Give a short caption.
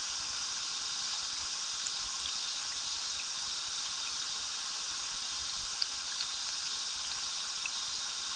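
A small waterfall pouring steadily into a stream, a constant hiss of falling water, with scattered small splashes ticking over it.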